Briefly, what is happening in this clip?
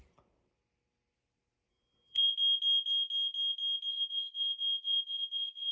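Two hardwired, interconnected smoke alarms sounding their horns as a button test.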